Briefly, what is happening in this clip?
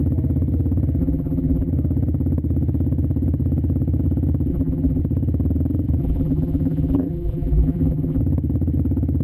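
Quad (ATV) engine idling steadily and loudly, close to the microphone, with no revving.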